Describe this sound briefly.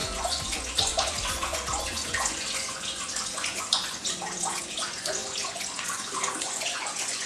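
Water from a small tabletop rock waterfall fountain trickling and splashing steadily into its basin.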